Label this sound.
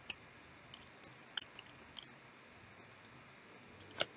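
keyboard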